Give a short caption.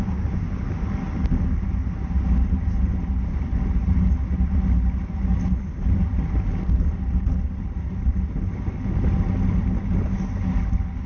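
Steady wind rushing over the microphone with a continuous low rumble, as from a road bike ridden at speed.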